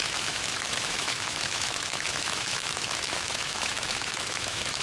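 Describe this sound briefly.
Steady rain falling on wet paving stones, many single drops ticking through an even hiss.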